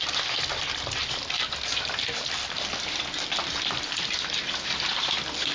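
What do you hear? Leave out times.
A litter of four-week-old Gordon setter puppies eating from a shared dish, their mouths working the food in a continuous crackle of many small wet clicks and smacks, with a few louder clicks.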